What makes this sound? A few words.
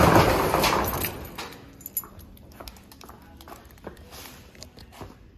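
roll-up door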